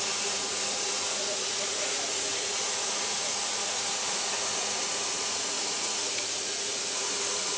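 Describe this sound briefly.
SMTCL CNC vertical machining center milling aluminium with a small end mill: a steady hiss of machine and cutting noise.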